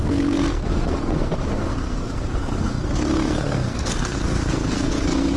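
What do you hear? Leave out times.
KTM 500 EXC-F single-cylinder four-stroke dirt bike engine running on the move, its pitch rising and falling with throttle and gear changes.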